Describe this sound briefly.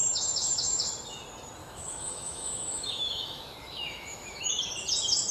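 Forest birds calling.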